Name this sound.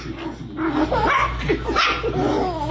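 dog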